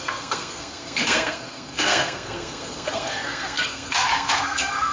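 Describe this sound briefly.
Shallots sizzling in oil as they are stirred, over a run of metal clicks, clanks and scrapes as a pressure cooker lid is twisted open and lifted off.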